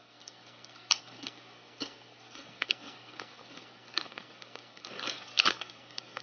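Crunching and chewing of Lay's Baked barbecue potato chips, a series of sharp crackles. The foil chip bag crinkles as a hand reaches in, the loudest part, about five seconds in.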